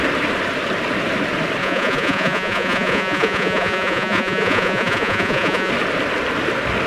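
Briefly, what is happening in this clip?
Steady rushing of fast water churning through a concrete fish pass.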